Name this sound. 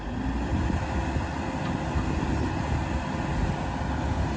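excavator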